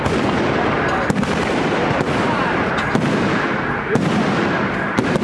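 Fireworks display going off: a continuous mass of crackling and popping, with a few sharper bangs scattered through it.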